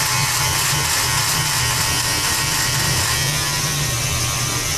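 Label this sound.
beard trimmer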